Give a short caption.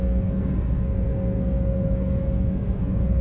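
Cabin noise inside an Embraer E190 jet airliner taxiing after landing: a steady low rumble of the engines with a constant mid-pitched hum.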